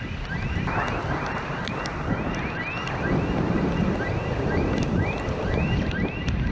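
Thunderstorm: wind buffeting the microphone over a low, uneven rumble of distant thunder. A short chirp repeats a few times a second throughout.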